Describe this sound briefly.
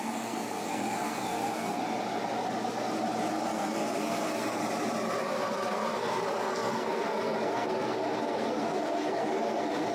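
Over-stove range hood exhaust fan running steadily with a whir and a low hum. The fan is blowing steam down over the stove instead of drawing it up, which the owner takes for a fan wired backwards.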